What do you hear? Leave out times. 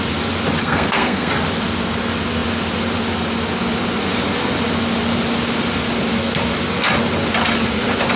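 CAT 320D excavator's diesel engine running steadily under working load as the machine digs and swings, with a few sharp knocks of rock against the bucket.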